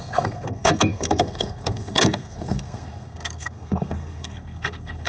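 Leeboard bolt, washer and wing nut being fitted to an aluminium leeboard bracket by hand: scattered small metallic clicks and clinks, with two sharper knocks about a half and two seconds in.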